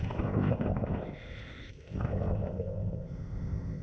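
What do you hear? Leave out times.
Scuba diver breathing through a regulator underwater.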